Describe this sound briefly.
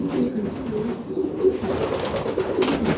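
Homing pigeons cooing in a loft, low coos overlapping one another.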